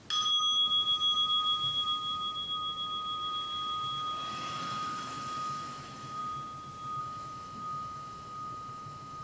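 A meditation bell struck once, about half a second in, ringing out with a clear high tone that wavers slightly as it slowly fades, marking the end of the sitting period. A soft rustle of robe cloth midway through.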